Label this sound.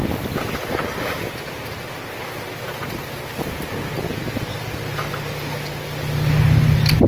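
electrical connector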